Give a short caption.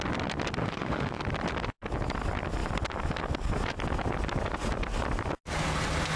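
A 1934 Packard driving at road speed, heard from inside the car: wind and road noise over a steady engine hum.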